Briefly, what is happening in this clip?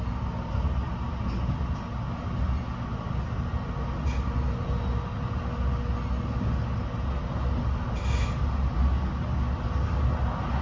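Interior ride noise of an NJ Transit Multilevel passenger coach running at speed: a steady, heavy low rumble of wheels on the track.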